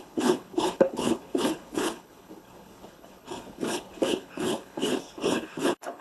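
A carrot being grated on a stainless-steel box grater: rhythmic rasping strokes, about three a second, with a pause of about a second and a half in the middle before the strokes resume.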